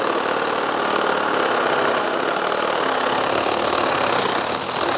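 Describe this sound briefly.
Mollar MLR-CID20500-U cordless impact drill boring a 20 mm masonry bit into concrete in hammer mode, running steadily under heavy load.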